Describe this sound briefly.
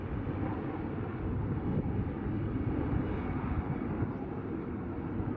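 IAR 330 Puma helicopter flying low past, its rotor and twin turboshaft engines making a steady, loud noise, with wind buffeting the microphone.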